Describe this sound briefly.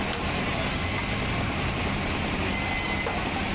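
Electric bone-saw band saw running steadily with a constant motor hum while its blade cuts through tuna loin.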